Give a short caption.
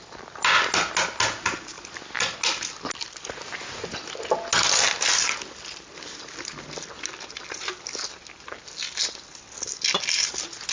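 Hard-boiled eggshells being cracked and peeled by hand.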